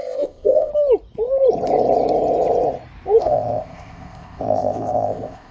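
A child's voice making Spinosaurus noises: three short, arching hoot-like calls, then a raspy gargling growl about one and a half seconds in, a brief call, and another raspy growl near the end.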